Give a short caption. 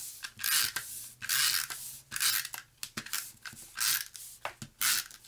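Cardstock panels being handled, flipped and pressed on a craft mat.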